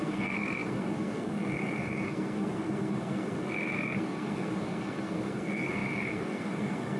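Four short, high-pitched calls, each about half a second long and one to two seconds apart, from an animal calling at night, over a steady low hum.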